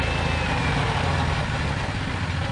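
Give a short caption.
A 6.5 HP single-cylinder four-stroke petrol engine driving a FFC 15 disk-mill flour grinder, running loud and steady as it grinds dry grain to powder.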